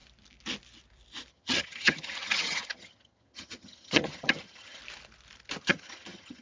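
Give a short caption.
A thin plastic bag crinkling and rustling as it is handled, in irregular bursts, mixed with short knocks of a chef's knife cutting through vegetables onto a wooden cutting board.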